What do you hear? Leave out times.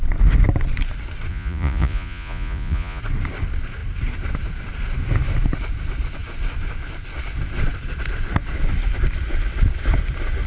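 Wind buffeting the microphone and water rushing under a wakeboard as it is towed across a lake by a cable-ski tow.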